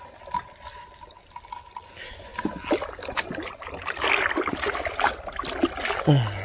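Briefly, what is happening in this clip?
Shallow pond water splashing and sloshing in irregular bursts as a plastic crate is pushed and moved through it, with occasional knocks.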